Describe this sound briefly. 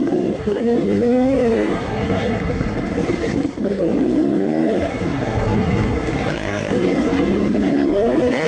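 Honda CR500 two-stroke motocross bike, heard from on the bike, accelerating hard again and again, its pitch sweeping up through each gear and dropping at the shifts and off the throttle.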